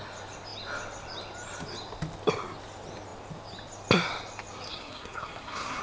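Ceramic teaware being handled on a wooden table over a quiet room background: a light click, then a sharper knock of a cup about four seconds in, followed by water trickling from a teapot into a cup near the end.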